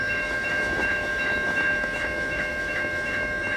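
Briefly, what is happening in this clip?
Level-crossing warning bell dinging in a steady, rapid rhythm as a freight train led by two GE C44-9W diesel locomotives approaches.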